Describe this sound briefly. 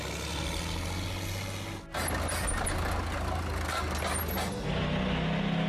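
Diesel engines of crawler dozers running in short clips.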